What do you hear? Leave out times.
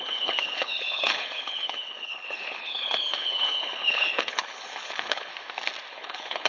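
New Year's fireworks: rockets and firecrackers keep banging and crackling.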